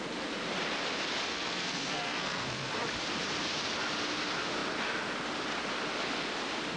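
Storm waves crashing over a fishing boat's deck in heavy spray, with gale-force wind buffeting the microphone: a loud, unbroken rush of water and wind.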